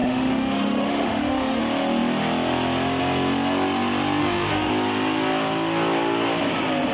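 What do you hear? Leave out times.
2015 Mustang GT's 5.0-litre V8, breathing through a Ford Performance GT350 catback exhaust with sport mufflers, making a full-throttle baseline pull in fifth gear on a chassis dyno.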